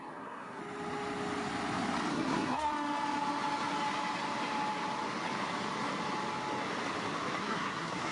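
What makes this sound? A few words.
train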